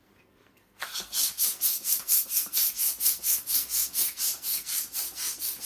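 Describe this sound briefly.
Hand balloon pump worked quickly to inflate a latex balloon.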